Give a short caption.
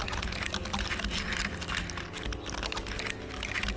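Dense, irregular crackling and clicking over a low, steady hum.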